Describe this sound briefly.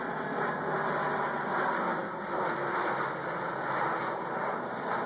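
Lockheed C-130 Hercules four-engine turboprop on landing approach.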